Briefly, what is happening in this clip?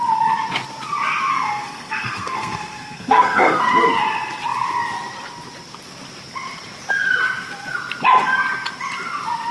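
Puppies yapping and barking in play, in several clusters of short, high calls separated by quieter gaps. A faint steady high hum runs underneath.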